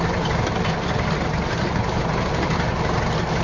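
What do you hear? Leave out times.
Soviet T-100 crawler bulldozer's 10.8-litre diesel engine running steadily as the dozer drives down off a trailer ramp onto the ground.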